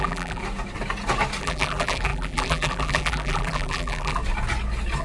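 Wire whisk beating warm milk and water in a mixing bowl: a rapid, even run of swishing strokes with light clicks of the wires against the bowl.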